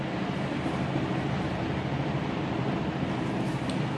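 Steady low background hum with a hiss over it, unchanging throughout.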